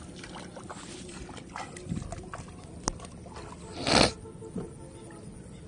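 Water sloshing and splashing as a person wades through shallow floodwater, with small scattered splashes and one much louder splash about four seconds in.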